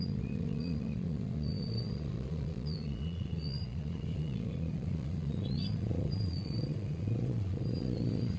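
A crowd of motorcycles and scooters running together in a loud, steady low rumble as they pull away across a level crossing, growing a little louder near the end. Short high chirps come and go above it.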